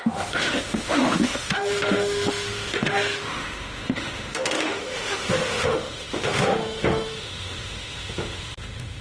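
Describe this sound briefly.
Chicken pieces sizzling in hot oil in a large aluminium pot, a steady hiss.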